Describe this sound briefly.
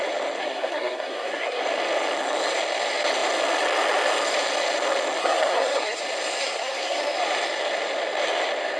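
Steady rush of wind over the microphone of a camera held out from a tandem paraglider in flight.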